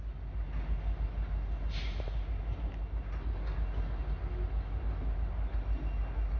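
Diesel freight locomotives running as they move slowly through a rail yard, a steady low rumble, with a brief hiss about one and a half seconds in.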